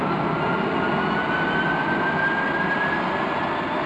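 Early gas-turbine jet engine on a test bed spooling up: a whine climbing steadily in pitch over a loud, steady rush of noise, as the engine's speed rises.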